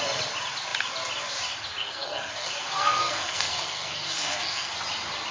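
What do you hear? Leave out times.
Outdoor ambience with a rapid, evenly repeated high chirping running steadily in the background.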